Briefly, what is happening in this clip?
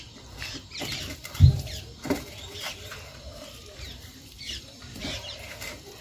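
Close-up eating sounds: fingers mixing and squishing rice with curry on a steel plate, with chewing and small wet mouth clicks.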